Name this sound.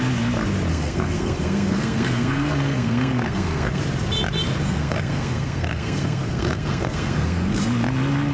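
dirt bike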